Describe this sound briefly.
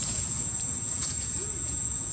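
Steady high-pitched drone of insects (crickets or cicadas) over low outdoor background noise.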